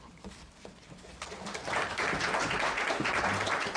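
Audience applauding, starting about one and a half seconds in and building to a steady patter of many hands.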